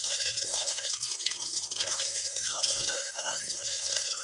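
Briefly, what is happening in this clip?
Tap water running steadily into a stainless steel kitchen sink, splashing over whole fish being rinsed and handled by hand.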